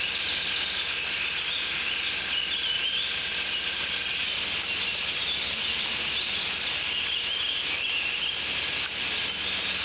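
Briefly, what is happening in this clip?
Outdoor ambience in the rain: a steady hiss under a continuous chatter of distant songbirds chirping.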